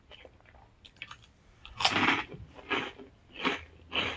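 Chewing a mouthful of crunchy Funyuns onion rings: faint mouth clicks at first, then five loud crunches from about one and a half seconds in.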